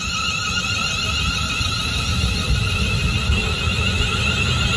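London Northwestern Railway Class 350 Desiro electric multiple unit moving along the platform, with a high electric whine from its traction equipment. Under the whine, a low rumble of wheels on rail grows steadily louder.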